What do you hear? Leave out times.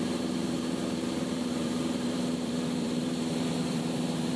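Steady drone of a Cessna's piston engine and propeller heard from inside the cabin in flight, holding an even pitch, with an even rushing hiss over it.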